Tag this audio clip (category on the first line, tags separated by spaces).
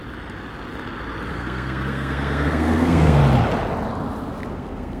Soundscapes > Urban
car tampere vehicle